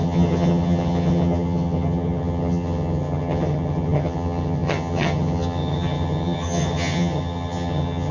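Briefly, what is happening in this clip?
Dennis Enviro500 MMC double-decker bus's engine and driveline running on the move, heard from inside the upper deck: a low rumble with a steady whine that steps up and down in pitch several times as the bus changes speed.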